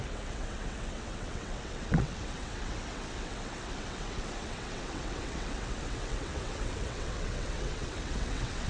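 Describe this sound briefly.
Steady rushing of a fast mountain creek and waterfall in the canyon below.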